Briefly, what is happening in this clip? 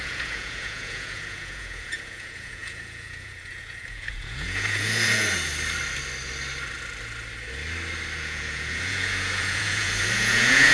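Arctic Cat XF 1100 Turbo snowmobile's turbocharged three-cylinder four-stroke engine, heard on board while trail riding.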